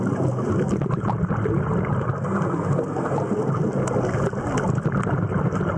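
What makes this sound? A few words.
underwater ambience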